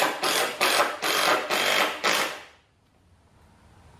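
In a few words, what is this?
cordless drill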